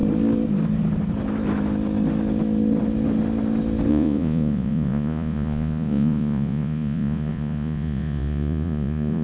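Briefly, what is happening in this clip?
Honda CRF150R dirt bike's single-cylinder four-stroke engine running while ridden.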